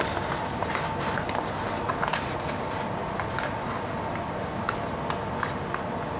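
A sheet of printer paper rustling and crackling in sporadic small ticks as it is folded and creased flat by hand, over a steady faint hiss.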